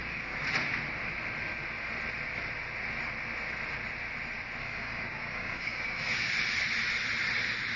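Stopped R160B subway train at the platform: a steady hiss from the car's air and ventilation equipment. A single knock about half a second in fits the doors closing. The hiss grows louder from about five and a half seconds in.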